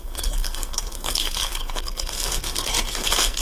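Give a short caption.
Foil trading-card pack crinkling and tearing open by hand, faint.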